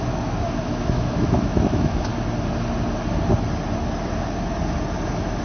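Steady road traffic with a low engine hum, and a few louder knocks around one and a half seconds in and again a little later.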